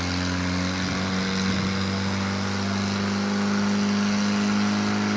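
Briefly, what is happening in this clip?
Portable fire pump engine running steadily at high revs.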